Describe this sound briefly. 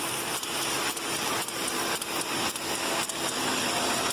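Paper folding machine running, folding printed 8-page sections with an accordion pocket fold: a steady dense clatter of rollers, belts and sheets passing through, with a faint hum underneath.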